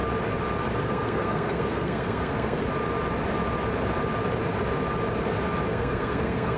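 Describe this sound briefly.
Cabin noise of a Bombardier CRJ900 on final approach: its rear-mounted General Electric CF34 turbofans and the airflow past the fuselage make a steady rushing noise with a constant high whine on top.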